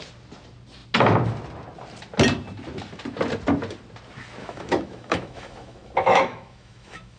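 A run of household knocks and clatters: a door banging shut, then kitchen things being handled at a stove, about eight separate thumps and clanks in all.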